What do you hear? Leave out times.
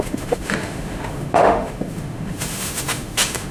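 Hands kneading sticky biscuit dough in a bowl, with soft squishes and clicks.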